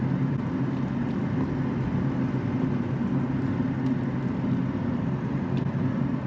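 Cooker-hood extractor fan running steadily: a loud rush of air with a low hum.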